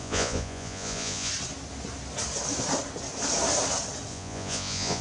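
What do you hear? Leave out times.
Carded action-figure packaging, cardboard backing with plastic blister bubbles, rustling and knocking as figures are handled and taken from a storage box.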